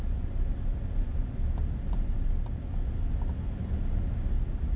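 Steady low rumble of a car driving slowly on an unpaved road, heard from inside the cabin: engine and tyre noise.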